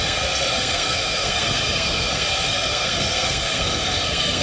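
A CNC router's HQD 4.5 kW ER32 spindle running at speed, giving a steady, constant whine over an even hiss.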